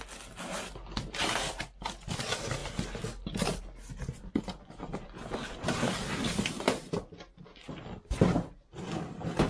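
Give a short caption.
Cardboard box being torn open by hand: flaps and packing tape ripping, and cardboard scraping and rustling in irregular bursts.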